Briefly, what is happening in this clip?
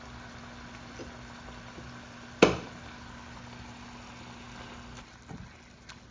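Clams simmering in a small saucepan of butter, rice liquor and soy sauce.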